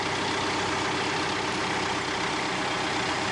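John Deere 4052R tractor's diesel engine idling steadily.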